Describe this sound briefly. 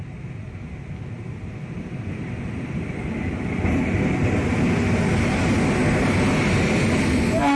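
A train hauled by a WAG-7 electric locomotive passes close by: the rumble and clatter of its wheels build as it approaches.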